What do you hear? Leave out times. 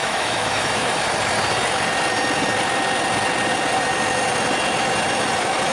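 Helicopter in flight heard from inside the cockpit: loud steady engine and rotor noise with a high whine and an even low pulsing from the rotor.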